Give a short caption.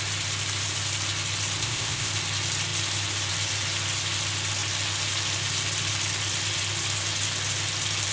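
Tomato masala with kalonji and bay leaves sizzling steadily in oil in a pan as it fries, with a steady low hum underneath.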